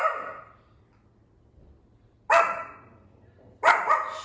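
Pomeranian barking in sharp, high-pitched yaps: one right at the start, one about two seconds in, and two in quick succession near the end.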